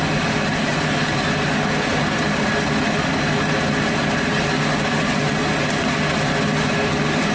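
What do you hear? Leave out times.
A kitchen fan runs with a steady whirring hum over the sizzle of food cooking in a frying pan on an induction hob.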